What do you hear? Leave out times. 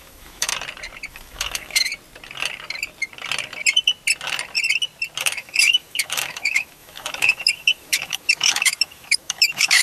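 Hand brace with a long auger bit boring into a log, the bit crunching and scraping through the wood in quick repeated strokes.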